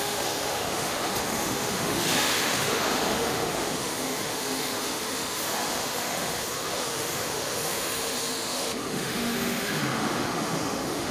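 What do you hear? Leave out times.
Double-layer roofing sheet roll forming machine running: steel sheet feeding through the forming rollers with a steady rubbing, grinding noise.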